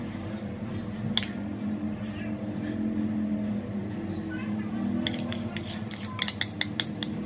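Metal spoon clinking and scraping against a ceramic bowl while thick whipped egg cream is spooned into a glass: one click about a second in, then a quick run of clicks over the last couple of seconds, over a steady low hum.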